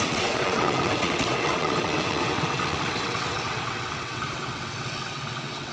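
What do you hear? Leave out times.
GEK-class diesel-electric locomotive hauling a passenger train past at close range.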